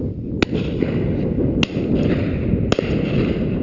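Three sharp shotgun reports from other guns on the shooting line, about a second apart, over steady wind noise on the microphone.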